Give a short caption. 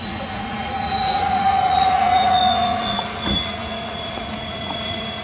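Electric ducted fan of a radio-controlled F-35C model jet whining in flight.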